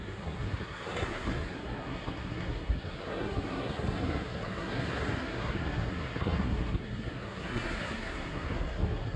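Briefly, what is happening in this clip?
Heavy ocean surf breaking and washing over a rock ledge in repeated surges, with strong wind buffeting the microphone.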